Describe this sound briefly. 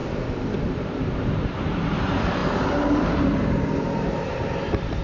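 Heavy diesel truck engine running steadily close by, mixed with road traffic noise.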